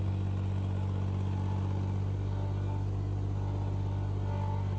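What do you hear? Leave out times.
Cormidi C1500 tracked mini skid steer's engine running steadily as the machine drives a large hardwood log in its grapple over to a dump trailer.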